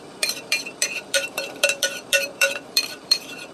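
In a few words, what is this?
spoon and bowl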